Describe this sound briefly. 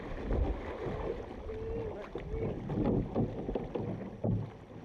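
Canoe paddles dipping and pulling through the water close by in repeated strokes, splashing, with water washing along the hull of a large multi-person canoe.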